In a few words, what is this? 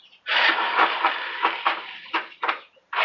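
power drill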